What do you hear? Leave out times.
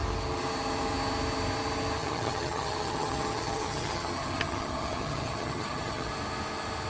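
AC servo motor run by a Mitsubishi MR-J3-350A servo drive under test, spinning with a steady whining hum. Its pitch shifts a few times as the command voltage to the drive is changed.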